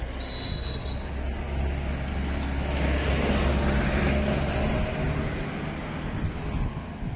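A motor vehicle's engine running as it passes close by on the road, swelling about three seconds in and fading away by about seven seconds, over a steady low traffic hum.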